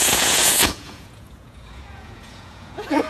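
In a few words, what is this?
firework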